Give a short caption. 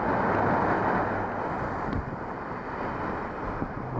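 Rushing noise of car traffic in a road underpass, mixed with wind on the microphone of a camera riding on a moving bicycle.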